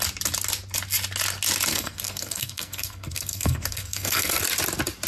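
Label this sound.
card pack wrapper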